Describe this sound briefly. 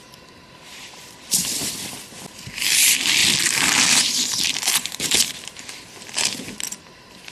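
Stiff canvas cloth rustling and flapping as it is shaken out and spread over dry fallen leaves, with the leaves crunching under boots and knees. It comes in uneven bursts with quieter pauses between.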